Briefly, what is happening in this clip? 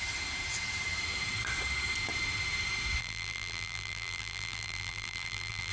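Steady fan-like hiss with a faint high-pitched whine, from the cooling fan of the switched-on BE100 diode laser engraver idling between jobs.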